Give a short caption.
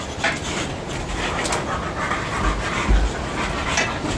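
A dog fidgeting and panting.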